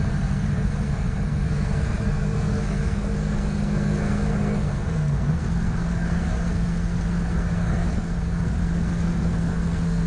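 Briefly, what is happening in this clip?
Kawasaki Versys-X 300's parallel-twin engine running on the move, its pitch dropping and climbing again several times, over steady wind and road rush.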